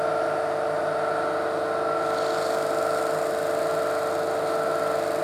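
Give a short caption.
Record Power DS300 disc sander motor running steadily, with a stone held against the spinning bare metal plate and grinding its face: a steady hum with a grinding hiss over it. The plate is dished inward and has runout, and the grinding is meant to true it flat.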